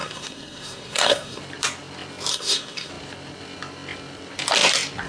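A few short plastic clicks and rustles as hands work the tubing and quick-connect fitting on a reverse osmosis membrane housing cap, with a sharp click about one and a half seconds in and the loudest brief scrape near the end.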